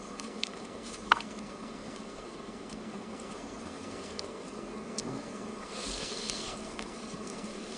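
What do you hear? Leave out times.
A swarm of wild honey bees buzzing, a steady droning hum.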